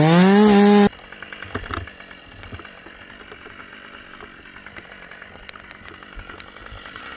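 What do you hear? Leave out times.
Husqvarna 545 two-stroke chainsaw cutting into a beech trunk for a Danish pie felling cut. It runs in several bursts at full throttle, its pitch sagging as the chain loads in the wood and rising again as it frees.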